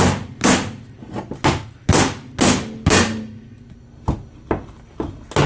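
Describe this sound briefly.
Hammer blows on a snowmobile's metal tunnel, backed by a flat piece of metal, knocking out the damage where a stud was pushed through.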